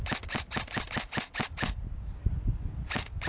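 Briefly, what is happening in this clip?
Airsoft gun firing three strings of sharp shots.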